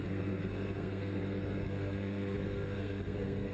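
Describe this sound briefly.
Snowmobile engine running under way, its pitch dipping and climbing back several times as the throttle is eased off and opened again.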